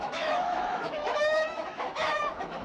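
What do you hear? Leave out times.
A large flock of village chickens, hens and roosters, clucking and calling over one another in a constant loud din of overlapping calls.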